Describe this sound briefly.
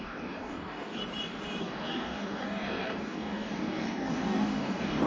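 Steady road and engine noise of a moving vehicle on a busy highway, heard from on board.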